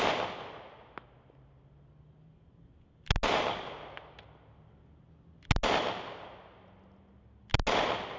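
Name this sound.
pistol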